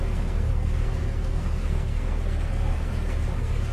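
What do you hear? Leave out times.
Sailboat's inboard engine running steadily at low revs through its saildrive, a constant low hum, over light water and wind noise.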